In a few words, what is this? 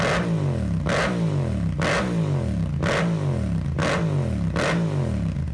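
motorcycle exhaust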